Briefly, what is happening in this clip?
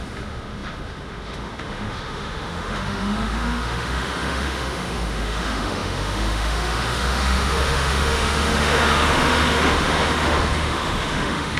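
A motor vehicle passing on a nearby road.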